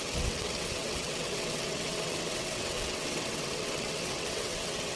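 Steady mechanical hum holding a few constant tones, with one brief low thump about half a second in.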